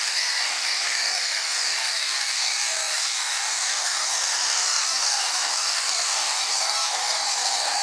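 Farm tractor's diesel engine running flat out under heavy load as it drags a pulling sled, a loud, steady noise with a high whine that sinks slightly in pitch as the pull goes on.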